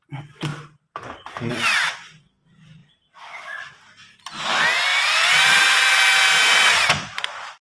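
Cordless drill/driver driving a screw into a lock cylinder's escutcheon plate on a wooden door. Its motor whine rises as it spins up about four and a half seconds in, then holds steady for nearly three seconds before stopping. Earlier there are a few short knocks and handling sounds.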